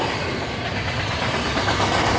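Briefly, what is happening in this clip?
Double-stack intermodal container train's well cars passing close by, with the steady noise of steel wheels running on the rails.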